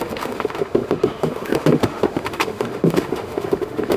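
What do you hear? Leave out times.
Footsteps on the wooden planks of a fishing pier: an irregular run of hollow knocks and clicks from several steps.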